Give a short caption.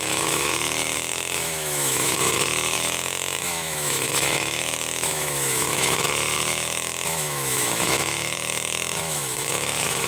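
49cc side-hung brush cutter engine running at high revs.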